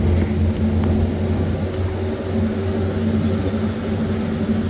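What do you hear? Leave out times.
Tuk-tuk engine running steadily as it drives along the road, a low steady hum with road noise.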